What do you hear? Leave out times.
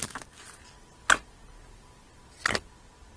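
Thick blue slime being pressed and squeezed by hand, giving sharp clicks and pops.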